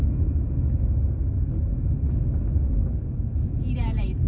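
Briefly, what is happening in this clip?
Inside a car driving slowly along a town street: a steady low rumble of engine and tyres.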